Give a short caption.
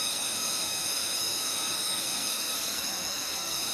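Steady forest ambience: an even, high-pitched drone of several pitches.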